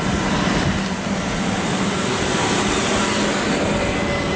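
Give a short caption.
Southern Class 377 Electrostar electric multiple unit running along the platform, a steady rumble of wheels on rail with a high-pitched whine made of several held tones above it.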